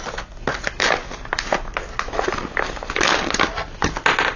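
Crinkling and crackling of a diamond-painting toolkit pouch being opened and its cellophane-wrapped contents pulled out, in irregular bursts, loudest about three seconds in and again just after four seconds.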